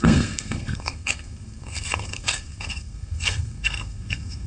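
Handling of a Uniweld Crossbow ratcheting tube bender: a sharp knock just after the start as the cross member goes onto the bolt, then scattered light clicks and scrapes as its wing nut is turned by hand.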